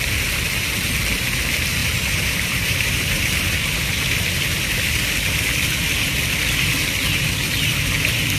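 Steady outdoor background noise: an even high hiss over a low rumble, with no distinct events.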